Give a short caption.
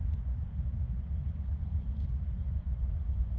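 Low, steady rumble of wind buffeting the microphone, fluttering without a break, with a few faint ticks over it.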